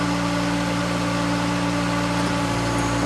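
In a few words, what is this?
concrete pump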